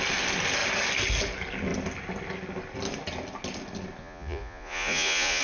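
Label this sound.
water tap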